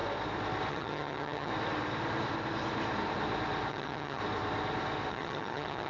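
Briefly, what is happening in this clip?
Truck engine running steadily to power the hydraulics of a Fassi F140 truck-mounted knuckle-boom crane as the boom is raised and extended, with a steady whine over the engine.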